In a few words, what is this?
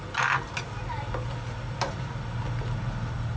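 stirring spoon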